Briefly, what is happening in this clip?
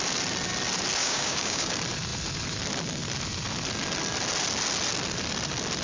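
Suzuki sport motorcycle at high speed heard from an onboard camera: loud, steady wind rush over the microphone, with the engine running underneath.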